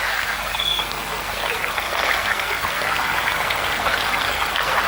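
Incoming tide water running and trickling over estuary sands: a steady hiss of flowing water with fine crackles. A short high whistle sounds about a second in.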